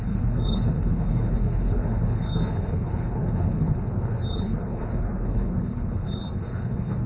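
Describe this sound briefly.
Fujitec elevator car travelling between floors.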